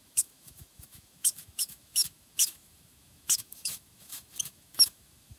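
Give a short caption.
Scattered short, high-pitched chirps from small animals, sometimes several in quick succession.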